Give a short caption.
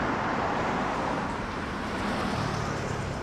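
Steady road traffic noise from cars on a city street.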